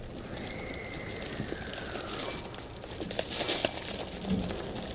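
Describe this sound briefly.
Railway station platform ambience: a steady low hum with close rustling and scattered footsteps and clacks.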